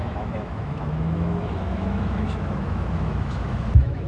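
Outdoor ambience of a low, steady vehicle and traffic rumble with faint, indistinct voices in the background, ending in a single short low thump.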